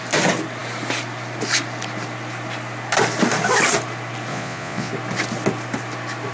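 Cardboard shipping box being opened by hand: a few light knocks and scrapes, then a loud scraping burst lasting about a second, about three seconds in, as the taped flaps are pulled apart.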